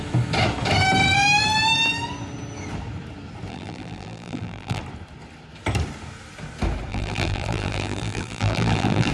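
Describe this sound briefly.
Rear-loader garbage truck working at the curb.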